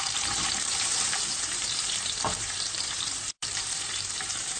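Sliced onion sizzling in hot mustard oil, a steady crackling hiss. There is one sharp knock about halfway through, and the sound cuts out for an instant a little later.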